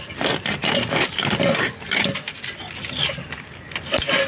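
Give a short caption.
A whole pangasius catfish being cut up against a blade: irregular scraping, crackling and snapping as fins, skin and flesh are cut.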